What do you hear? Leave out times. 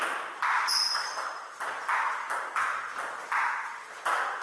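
Table tennis ball in play.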